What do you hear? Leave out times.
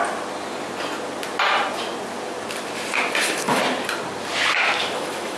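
Laboratory glassware and small tools clinking and being set down on a glass-topped bench: about half a dozen separate sharp clinks and knocks, irregularly spaced.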